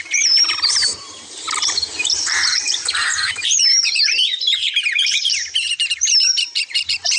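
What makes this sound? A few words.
songbird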